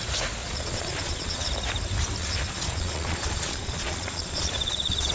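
Insects chirping: two short, rapid, high trills, about one and a half seconds in and again near the end, over a steady high-pitched insect buzz and a faint low rumble.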